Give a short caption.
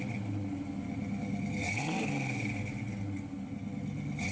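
A 350 cubic-inch small-block Chevy V8 with headers and a Flowmaster two-stage dual exhaust idling steadily.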